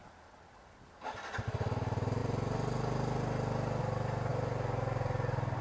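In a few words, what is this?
motorcycle engine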